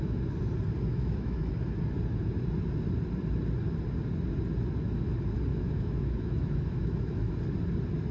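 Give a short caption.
Steady cabin noise aboard an Airbus A220-100 airliner in flight: a loud, even low rumble of its Pratt & Whitney PW1500G geared turbofan engines and the airflow past the fuselage, with a few faint steady tones above it.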